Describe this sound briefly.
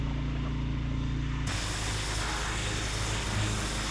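Pressure washer lance blasting water onto brick block paving, a steady spray over the pressure washer's motor running underneath.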